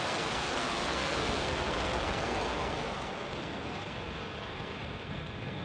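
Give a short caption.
Falcon 9 first stage's nine Merlin 1D engines at full thrust during liftoff, heard as a steady rushing rumble.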